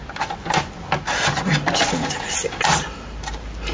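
Tonic paper trimmer's cutting head sliding down its rail through a strip of cardstock: a rubbing slide of about a second and a half, with a sharp click before it and a louder click as it ends.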